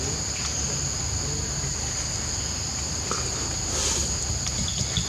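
Steady high-pitched chorus of insects droning on two unbroken pitches, with a brief hiss about four seconds in.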